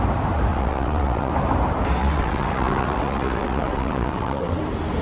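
Steady city street traffic noise with a low rumble.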